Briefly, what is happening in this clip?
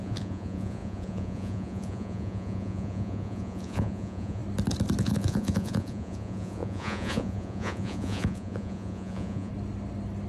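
Hands handling a shrink-wrapped box on a tabletop: a few sharp taps and knocks.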